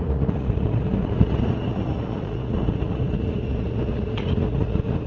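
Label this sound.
motorcycle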